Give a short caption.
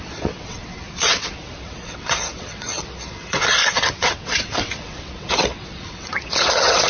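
A steel trowel scraping and stirring wet heat-resistant mortar in a rubber bucket, in irregular gritty, sloshing strokes with short pauses.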